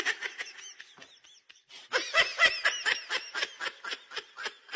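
A person laughing in quick repeated bursts, about four a second: a short bout at the start, then a louder, longer bout from about two seconds in.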